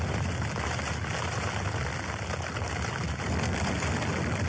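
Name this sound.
wind on tent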